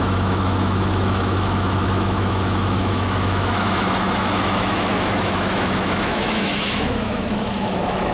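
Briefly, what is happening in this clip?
Diesel railcar heard from inside the carriage, its engine running with a steady low drone as it pulls away.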